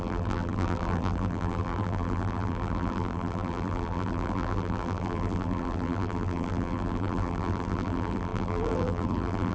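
Steady road and engine noise inside a car's cabin while driving on a highway, with a constant low rumble.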